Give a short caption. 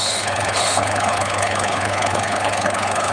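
Metal lathe running with a steady hum while a radius-turning attachment swings the cutter around a ball being turned.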